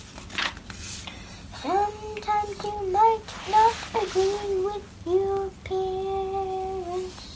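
A child singing a tune in long held notes, starting about one and a half seconds in, with the longest note held near the end. A short papery rustle comes about half a second in and again near the middle.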